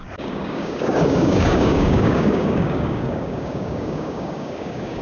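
Small surf washing up the beach, swelling about a second in and slowly fading, with wind on the microphone. A brief knock at the very start.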